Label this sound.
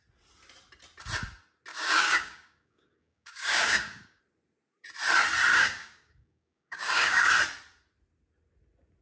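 plaster rubbing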